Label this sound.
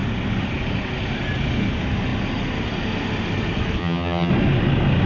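semi truck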